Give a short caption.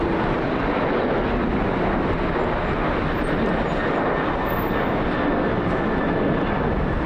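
Jet airliner engines running loud and steady, a dense even noise with no let-up.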